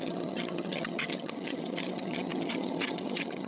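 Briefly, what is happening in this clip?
Camp stove burner running with a steady rushing sound under a frying pan.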